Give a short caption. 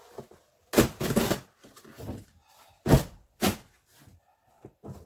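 A large cardboard pallet box being torn and pulled open by hand.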